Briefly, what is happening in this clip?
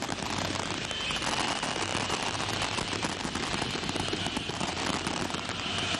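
Fireworks crackling and popping over the steady noise of a large stadium crowd.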